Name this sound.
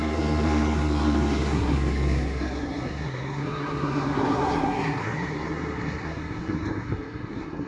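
car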